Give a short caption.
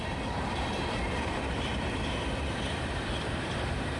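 Freight train cars rolling past on the track: a steady, loud rumble and clatter of steel wheels over the rails.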